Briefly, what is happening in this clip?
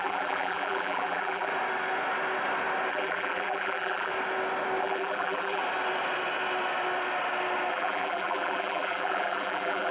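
Airbus A380's jet engines running at taxi power: a steady rushing hiss with a whine that slowly falls in pitch.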